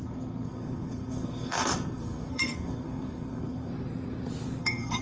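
Pottery hand tools clinking and clacking as they are picked up and set down: a sharp clack about two seconds in, then a lighter clink with a short ringing tone, and a couple of small clicks near the end, over a faint steady hum.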